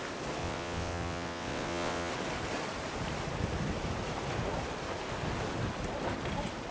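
Wind buffeting the microphone over the wash of sea surf on a rocky shore: a loud, even rushing noise with a gusty low rumble. It starts abruptly and drops away suddenly near the end.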